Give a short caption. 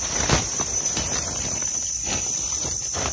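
Steady high-pitched drone of insects, with crunching and rustling of dry leaf litter underfoot and a few sharp clicks.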